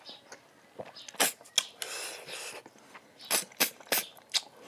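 Close-miked eating of snails by hand: sharp wet smacks, clicks and slurps as the meat is sucked from the shells, with a longer hissing suck about two seconds in.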